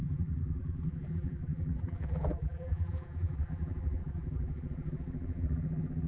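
Yamaha MT-07's parallel-twin engine running steadily at low revs as the bike rolls slowly in traffic, its exhaust loud. A brief sharp clatter about two seconds in.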